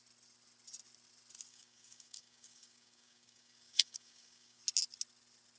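Small steel push-drill points being handled: faint rubbing on an abrasive pad and in a cloth rag, then a few light, sharp clicks of the bits knocking together, one about three and a half seconds in and a quick cluster a second later.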